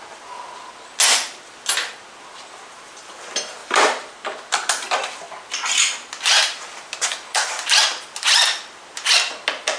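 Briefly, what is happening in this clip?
Tools and parts clicking, knocking and clattering while the engine cover is taken off a lawn mower.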